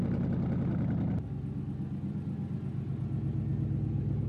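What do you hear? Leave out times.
A car engine starting after sitting for about a week.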